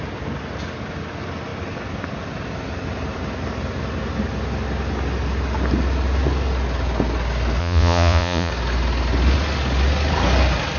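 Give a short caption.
A motor vehicle driving past on a street.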